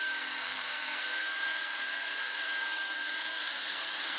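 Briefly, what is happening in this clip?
Drill press spinning a polishing wheel against the steel head of a masonry hammer to a mirror finish. A steady motor whine whose pitch sags briefly as the metal is pressed harder into the wheel, over a rubbing hiss.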